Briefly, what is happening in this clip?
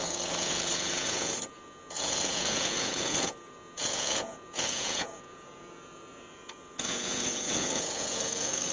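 Wood lathe turning a square Iroko blank while a roughing tool knocks its corners off.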